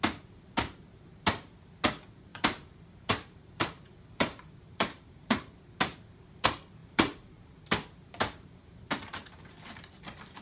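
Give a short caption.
A kamifusen paper balloon is batted upward off an open palm, giving a sharp papery smack at each hit.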